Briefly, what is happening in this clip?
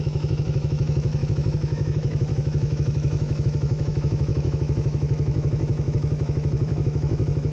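Small motorcycle engine running steadily close by, an even low hum with a fast, regular pulse that neither revs up nor dies away.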